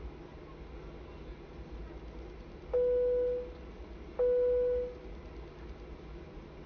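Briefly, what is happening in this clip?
Inside the cabin of a Norwegian Boeing 737-800 taxiing.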